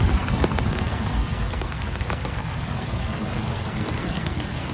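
Light rain pattering, with scattered sharp drop ticks, over a low rumble that eases after the first second.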